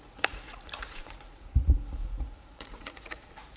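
A large button accordion being lifted and settled into playing position: clicks and light rattles of its case and keys, and a heavy dull thump a little over one and a half seconds in, then a few quick clicks near the end as the straps and buckles are handled.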